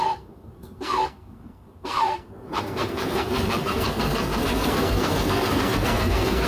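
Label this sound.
model train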